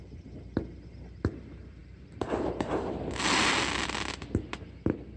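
Fireworks going off: a string of sharp bangs at uneven intervals, with a loud hiss lasting about a second around the middle.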